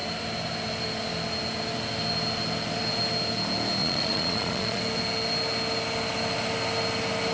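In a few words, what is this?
truck engine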